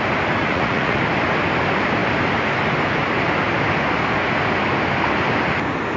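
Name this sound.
river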